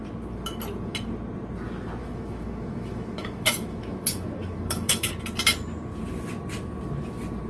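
Metal fork and spoon clinking against a plate: a few light taps about half a second in, then a quick run of sharper, louder clinks from about three and a half to five and a half seconds in as the cutlery is laid down on the plate.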